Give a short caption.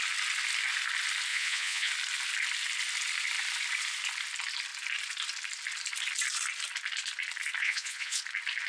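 Kimchi katsu-nabe broth bubbling and crackling in a shallow pan as it simmers.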